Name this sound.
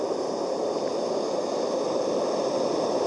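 ocean waves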